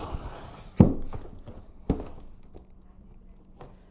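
Cardboard shipping box being opened by hand: packing tape slit and torn and the box handled, with two sharp knocks about one and two seconds in, then quieter rustling.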